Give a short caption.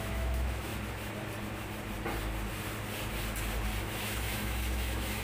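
A whiteboard eraser rubbed quickly back and forth across a whiteboard, a steady run of short wiping strokes as marker writing is erased.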